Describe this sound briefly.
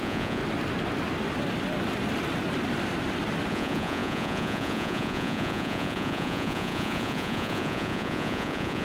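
Whitewater river rapids rushing steadily, an even, unbroken noise of churning water.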